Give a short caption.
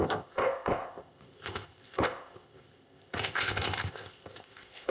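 A deck of oracle cards being shuffled by hand, in several short bursts of slapping and clicking card noise with pauses between.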